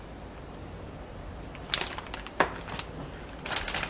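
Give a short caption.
Plastic bag and paper towel rustling and crinkling as they are handled, in several irregular bursts with small clicks and taps between.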